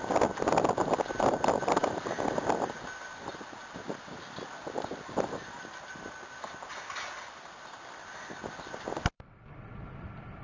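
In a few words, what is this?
wind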